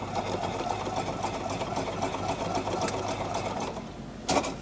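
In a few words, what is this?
vending machine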